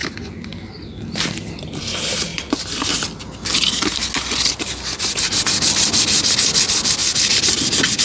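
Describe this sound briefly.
Sandpaper rubbed by hand over an aluminium alloy wheel's spokes in quick scratchy strokes, scuffing the old finish before spray painting. Light handling rustles and a few clicks lead in.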